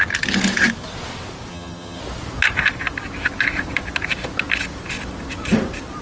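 Light metallic clicks and clinks from parts being handled on a motorcycle engine during an oil change. There is a short cluster about half a second in, then a run of quick clicks from about two and a half to four and a half seconds in.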